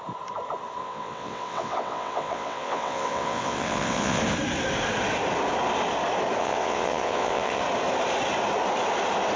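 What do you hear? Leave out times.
A class 185 electric locomotive hauling a long freight train of wagons loaded with steel wire coils passes close by: the steady, loud running noise of the locomotive and wagon wheels on the rails.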